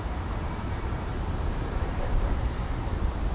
Laverstock, UK - 025 Birds and a shotgun
Salisbury, UK, 25 January